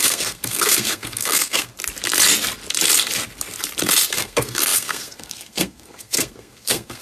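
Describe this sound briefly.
Slime being handled.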